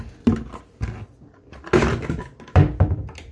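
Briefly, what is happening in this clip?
Rummaging in a cupboard: irregular knocks and clatters of things being shifted, with a few louder thumps, as a bucket is pulled out.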